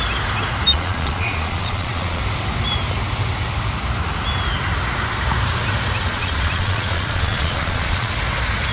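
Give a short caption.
Pond ambience: a steady rush of falling water from a fountain under a low rumble.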